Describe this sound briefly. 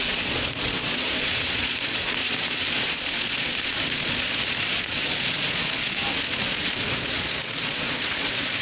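Stick (shielded metal arc) welding arc burning steadily: a continuous dense crackle and sizzle with no breaks.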